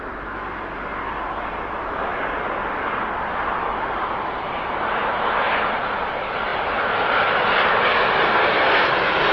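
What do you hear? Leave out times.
Japan Airlines Boeing 787's GEnx turbofan engines on landing approach.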